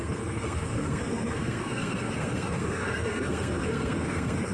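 Indian Railways passenger coaches rolling past along the track: a steady rumble of steel wheels on the rails.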